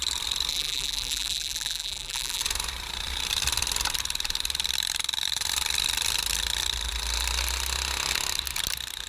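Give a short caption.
Junior dirt kart's small engine running hard at racing speed, heard onboard with heavy wind rumble on the microphone.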